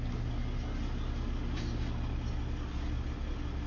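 Steady low mechanical hum, like a running engine or machine, with a faint click about two seconds in.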